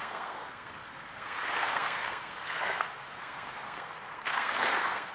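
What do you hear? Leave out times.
Small waves breaking gently on a sandy beach, heard close up.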